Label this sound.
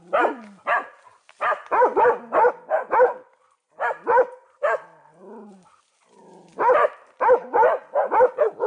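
animal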